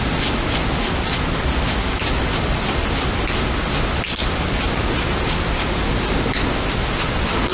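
Paintbrush bristles being flicked to spatter acrylic paint onto paper: a faint, steady run of short ticks, about three a second, with a few louder flicks among them.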